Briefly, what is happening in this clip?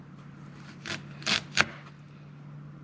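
Chef's knife slicing peeled ginger root on a cutting board.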